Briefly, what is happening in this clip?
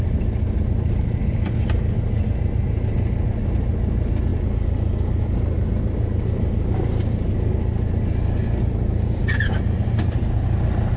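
Light single-engine piston airplane's engine and propeller at low taxi power, heard inside the cockpit.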